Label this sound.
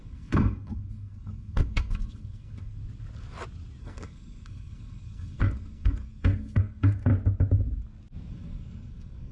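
impact wrench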